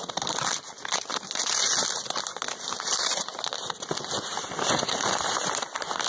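Lined notebook paper crinkling and rustling as a handmade card pack is handled and opened, in many irregular crackles.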